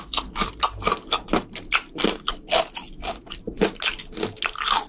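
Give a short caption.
Loud, close-miked crunching and chewing of a crisp, seasoned fried chicken drumstick (BHC Bburinkle chicken), the coated skin crackling sharply with each bite.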